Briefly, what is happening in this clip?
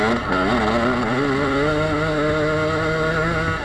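KTM EXC 300 two-stroke enduro motorcycle engine revving under way.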